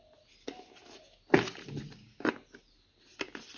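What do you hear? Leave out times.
Cardboard box and plastic packaging of a pair of wireless earbuds being handled and opened by hand: scattered taps, clicks, scrapes and rustles.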